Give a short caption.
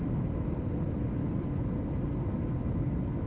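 Steady cabin noise of a jet airliner climbing after takeoff: the turbofan engines and rushing airflow make an even low rumble, with a few faint steady hum tones above it.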